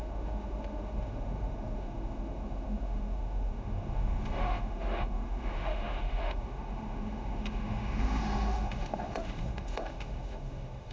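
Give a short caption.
Car driving, heard from inside the cabin.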